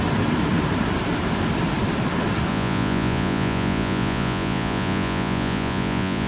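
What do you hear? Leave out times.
75-ton-class kerosene and liquid-oxygen rocket engine firing steadily in a long-duration hot-fire test, a continuous even rumble heard from afar.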